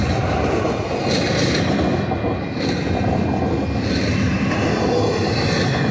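Double-stack intermodal well cars of a freight train rolling past close by: a steady, loud rumble of steel wheels on rail.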